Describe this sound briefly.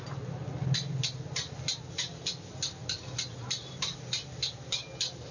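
Metal spatula striking and scraping a large iron wok as fried rice is stir-fried.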